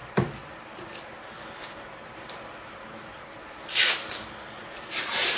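Protective plastic film being peeled off a portable fridge's control panel: a few small clicks at the start as fingers pick at the film's edge, a short rip about three and a half seconds in, then a longer, louder peel near the end.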